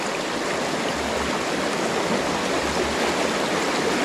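Shallow, rocky river running fast through rapids: a steady rush of water over stones.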